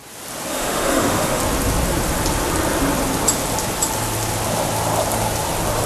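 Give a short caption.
Heavy rain fades in from a brief silence.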